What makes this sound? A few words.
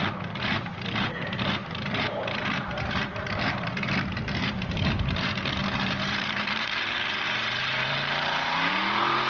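tractor engine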